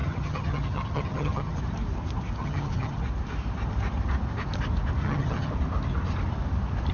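A dog panting steadily, with scattered small clicks and scuffs mixed in.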